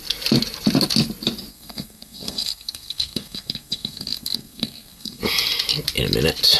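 Plastic clicks, taps and scratching of a Transformers Generations Goldfire action figure's hinged parts and pegs being folded and snapped into place by hand, with a few sharp clicks about half a second in and a louder cluster of snaps near the end.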